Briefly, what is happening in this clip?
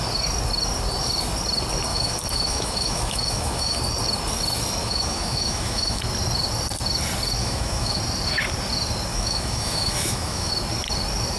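Crickets chirping steadily and faintly, a fast even pulse throughout, over a low rumble. A few faint scattered pops come from the wood fire crackling.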